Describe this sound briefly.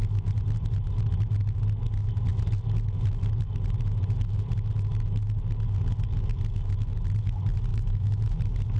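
Steady low wind rumble buffeting the microphone of a handlebar-mounted camera on a road bicycle riding at speed.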